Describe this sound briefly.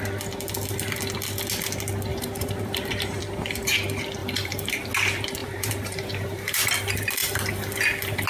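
Eggs being cracked and dropped into an oiled frying pan: scattered sharp knocks of shells against the counter, clinks of plates and the pan, over a steady low electrical hum.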